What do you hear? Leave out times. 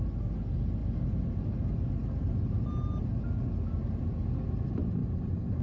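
Truck engine and road noise heard from inside the cab while driving, a steady low rumble.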